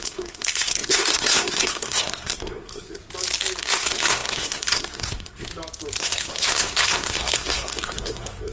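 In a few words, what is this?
card pack wrapper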